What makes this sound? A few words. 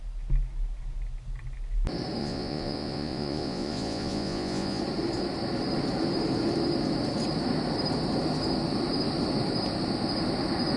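insects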